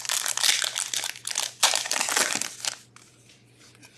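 A foil Upper Deck Artifacts hockey-card pack being torn open and its wrapper crinkled. It makes a dense crackle for about three seconds, then stops.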